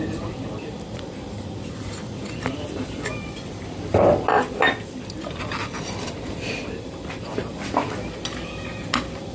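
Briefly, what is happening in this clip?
Dishes clinking and knocking against a glass mixing bowl as grated carrot is scraped in from a plate.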